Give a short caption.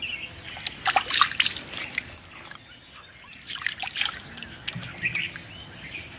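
Muddy water in a small dug hole being churned by hand and stick.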